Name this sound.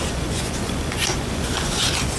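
playing cards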